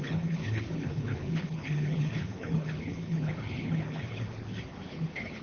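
Fried rice being stir-fried in a wok over a gas burner: a steady rushing burner flame and sizzle, with the metal spatula scraping and tapping against the wok again and again.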